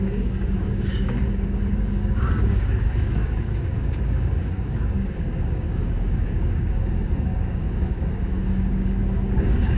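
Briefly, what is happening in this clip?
City bus driving: a steady low engine and road rumble, with a low engine hum that comes and goes in stretches.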